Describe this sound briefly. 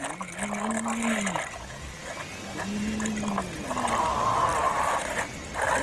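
Plastic wheels of a toy dump truck grinding and rolling over wet, gritty concrete in rough stretches, pushed by hand over live catfish.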